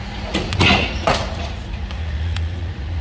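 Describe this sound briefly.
A few sharp clicks and knocks.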